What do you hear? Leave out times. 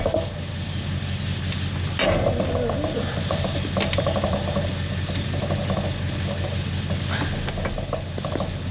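Handling noises as a ram marking harness is buckled and adjusted on a ram standing in a metal sheep chute: scattered clicks and rattles of strap and buckle, with a few sharp knocks.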